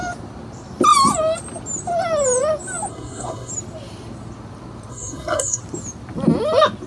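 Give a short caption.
Young standard poodle puppies whining and yipping.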